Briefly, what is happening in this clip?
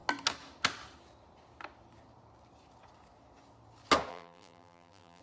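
Irregular sharp knocks and clicks of plastic model-rocket kit parts being handled and set down on a work table, about eight in all.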